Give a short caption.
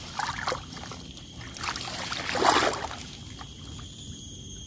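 Lake water sloshing and swishing as a person wades chest-deep and pushes through floating water hyacinth, in a few separate swishes.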